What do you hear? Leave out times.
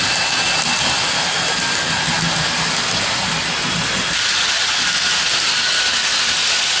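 N scale model train, an Atlas ALP-45DP locomotive pulling multilevel coaches, running on its track: a steady hiss-like rolling noise of small wheels on rail with many fine clicks.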